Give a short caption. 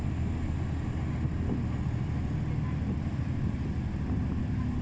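City bus engine and drivetrain heard from inside the passenger cabin, a steady low hum whose pitch drops and later rises again with speed. A few short rattles or knocks from the bus body.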